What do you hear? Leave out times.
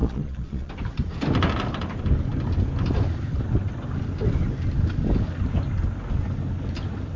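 Wind buffeting the action camera's microphone aboard a small boat at sea, a steady low rumble. Scattered sharp clicks run through it.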